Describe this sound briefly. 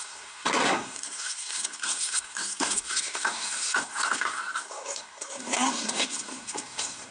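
Metal clinks and knocks of an adjustable wrench on a boiler pressure gauge and its fitting as the gauge is threaded in and tightened.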